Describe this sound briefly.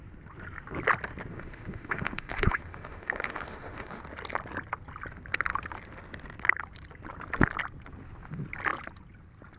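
Seawater splashing and sloshing in irregular bursts as a rope line of cottonii seaweed is hauled along the side of a small boat, with a couple of sharp knocks.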